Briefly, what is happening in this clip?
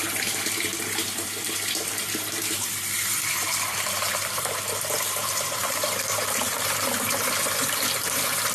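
Kitchen mixer tap running at full flow, the hot water splashing into a sink.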